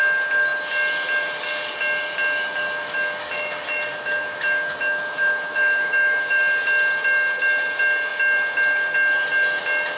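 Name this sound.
crossing bell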